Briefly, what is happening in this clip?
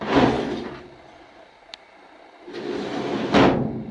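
Drawers and cabinet doors of a workbench being opened and shut.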